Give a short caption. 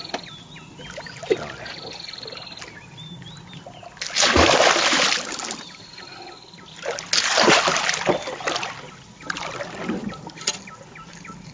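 A hooked giant snakehead (toman) thrashing and splashing at the water's surface.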